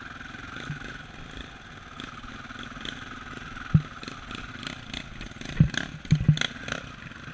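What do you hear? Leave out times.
Dirt bike engine running while ridden, with many sharp knocks from the bike over rough ground.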